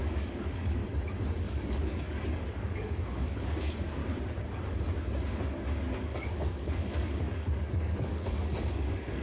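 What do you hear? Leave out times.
Freight train of covered hopper cars rolling steadily across a steel girder railroad bridge: a continuous low rumble of steel wheels on the rails.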